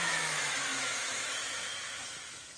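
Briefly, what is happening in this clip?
Canister vacuum cleaner motor spinning down.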